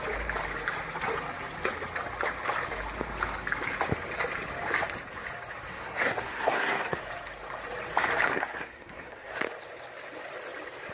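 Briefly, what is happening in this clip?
Water pouring and trickling steadily into an aquaponics fish tank.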